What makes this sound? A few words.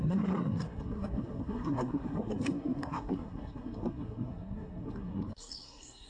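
wind noise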